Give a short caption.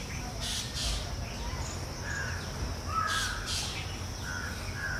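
Birds calling: short, sharp calls and chirps scattered throughout, over a steady high-pitched buzz.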